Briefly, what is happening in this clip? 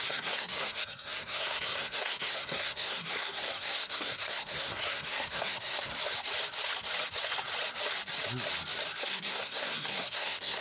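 Coarse sandpaper rubbed by hand in quick, even back-and-forth strokes over a Morris Minor's cast-iron cylinder head face, a steady loud scratchy hiss. The head is being cleaned of old gasket residue after a blown head gasket.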